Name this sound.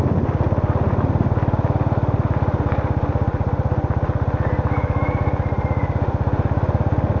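motorbike engine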